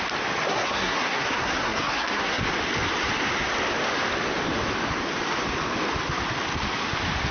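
Calm sea washing over shallow rocks and stones at the water's edge, a steady wash with small scattered splashes and ticks. Wind buffets the microphone in low rumbles.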